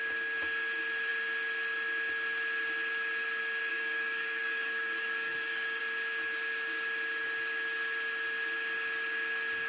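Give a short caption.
Sandblasting cabinet in use: a hand-held blast gun sending a steady hiss of abrasive media against a pressed-steel toy part to strip its paint. A constant high whine runs underneath, with a few faint knocks as the part shifts in the gloved hands.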